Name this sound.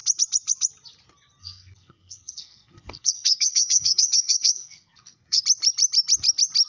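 sunbird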